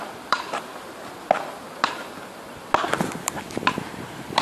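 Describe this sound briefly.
Ball hit back and forth between two solid paddle rackets in a continuous frescobol-style rally.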